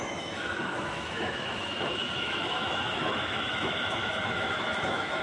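Delhi Metro train at an underground platform: a steady high whine over a dense rumble of train noise, growing slightly louder.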